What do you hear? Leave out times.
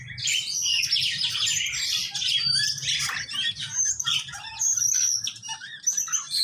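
Dense chorus of many caged birds of mixed species, lovebirds and a cockatiel among them, chirping and squawking over one another in a crowded series of short, high calls.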